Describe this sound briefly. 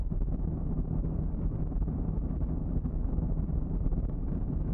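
Steady engine drone and road noise from inside a moving vehicle's cabin, with a low hum holding an even pitch.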